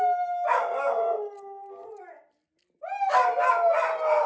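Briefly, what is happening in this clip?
Dog howling: a series of long howls, each sliding down in pitch, with short gaps between them.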